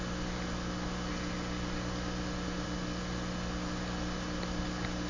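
Steady electrical mains hum with a faint even hiss, a few low steady tones held throughout, and no other distinct sound.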